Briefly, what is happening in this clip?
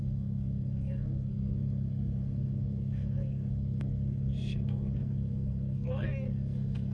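Steady low rumble of a car's running engine heard inside the cabin, with a few brief, faint vocal sounds over it.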